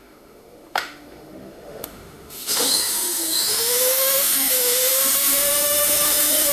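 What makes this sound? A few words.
rotary tool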